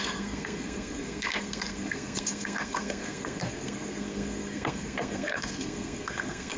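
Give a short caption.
Light clicks and knocks of plastic Play-Doh molds, lids and cans being handled and set down on a wooden table, scattered irregularly with a few sharper taps.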